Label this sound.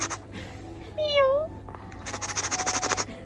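fox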